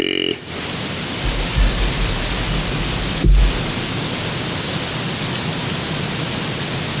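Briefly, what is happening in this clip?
Deer grunt call blown by the hunter.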